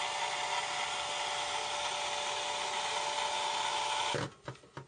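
Handheld heat gun's fan running steadily, with a constant whine in its blowing noise, warming the digitizer glue; it is switched off about four seconds in, followed by a few light knocks.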